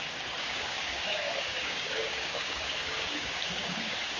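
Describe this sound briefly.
Dandelion-style sphere fountain spraying water, a steady splashing rush as the spray falls into its basin.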